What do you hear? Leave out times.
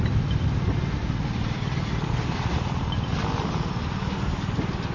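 CSX freight train of tank cars, boxcars and covered hoppers rolling past with a steady rumble, its wheels clicking over the rail joints.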